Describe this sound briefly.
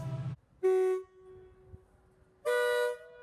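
Two-tone train horns sounded again and again: a rapid run of short blasts, many stepping between a high and a low note, from several trains in turn.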